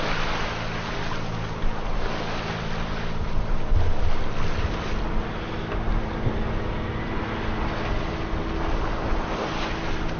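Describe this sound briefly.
Sailing yacht moving through choppy sea.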